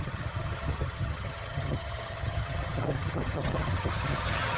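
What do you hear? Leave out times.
Diesel farm tractor engines running under load as one tractor tows another that is hauling a loaded trailer, with irregular sharp thumps through the first two-thirds.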